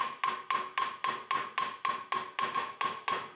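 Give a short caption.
Hammer taps on the chilled crankshaft, seating it into its bearing in the crankcase half of a 1998 Honda CR125R. The strikes are sharp and each rings briefly like metal.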